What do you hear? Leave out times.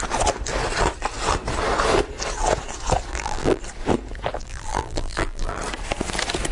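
Mouthfuls of soft crushed ice being chewed: dense, irregular crunching throughout, with a metal spoon scooping and scraping through the heap of ice.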